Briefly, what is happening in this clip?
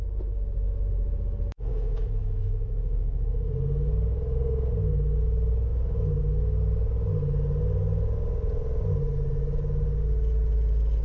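Hemi V8 of a swapped Jeep Wrangler running steadily at low speed while the Jeep drives in low range through its 8HP70 automatic.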